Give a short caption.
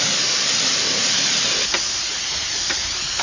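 Air-hose paint spray gun hissing steadily as it sprays, with a few short clicks along the way.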